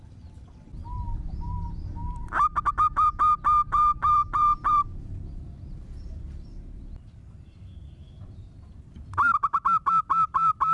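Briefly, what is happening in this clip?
Zebra dove (perkutut) calling.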